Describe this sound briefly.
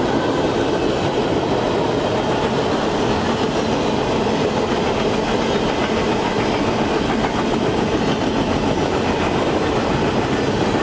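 Covered hopper cars of a grain train rolling past, a steady sound of steel wheels running on the rails.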